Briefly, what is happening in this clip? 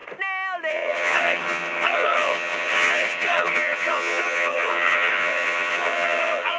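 Overlapping excited voices shouting and whooping, without clear words.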